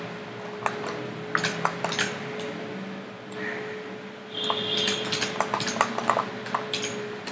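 Irregular clicks of a computer mouse and keyboard, spaced unevenly, over a faint steady electrical hum.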